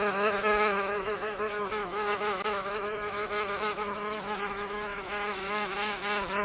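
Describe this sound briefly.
Mosquito in flight, its wingbeats making a steady whining buzz whose pitch wavers slightly.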